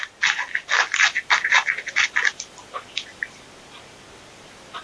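Plastic biscuit wrapper crinkling as it is pulled open, a quick run of faint crackles for about two and a half seconds, then a few isolated ticks.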